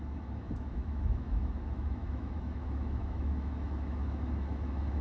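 Steady low rumble of a car with its engine running, heard from inside the cabin.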